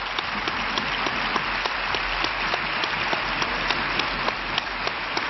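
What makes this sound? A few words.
audience applause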